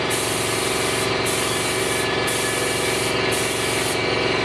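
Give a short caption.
Air-driven gravity-feed paint spray gun hissing as it sprays metallic green automotive paint onto steel fireplace pipes, with a steady machine hum beneath.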